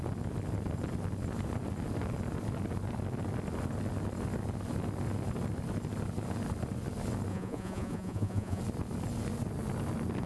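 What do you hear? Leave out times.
Hexacopter motors and propellers heard from the onboard camera: a steady, loud buzzing drone with wind noise on the microphone.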